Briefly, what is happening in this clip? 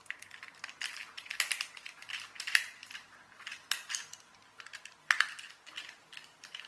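Screwdriver and small plastic parts of a toy car clicking and clattering while it is put back together, in irregular sharp clicks and taps.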